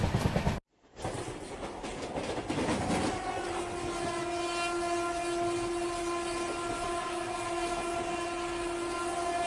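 Train horn sounding one long, steady note for about six seconds over the running noise of a moving Indian Railways train. The running noise is heard from an open coach door, and it cuts off sharply about half a second in, then resumes.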